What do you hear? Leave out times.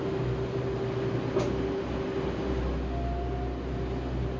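Motor yacht's engines running steadily at cruising speed, heard inside the enclosed helm as a constant low drone with a steady hum on top.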